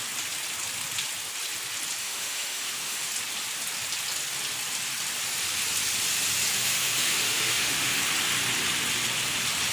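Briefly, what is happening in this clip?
Heavy rain pouring steadily onto a street and garden.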